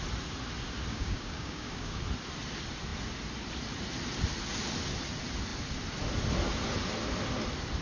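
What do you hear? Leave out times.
Hurricane wind rushing through a queen palm's fronds and trees, with rain, in a constant hiss, and gusts buffeting the microphone in low thumps.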